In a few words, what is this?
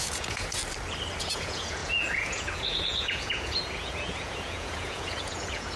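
nature ambience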